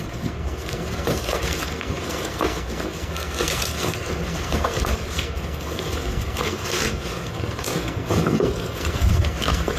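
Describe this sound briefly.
Scissors and hands cutting and tearing open a taped cardboard box and its plastic wrapping: irregular rustling and crinkling with sharp rips.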